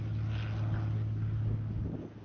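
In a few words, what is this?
airplane engine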